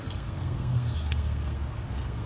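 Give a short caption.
A small bird chirping outdoors.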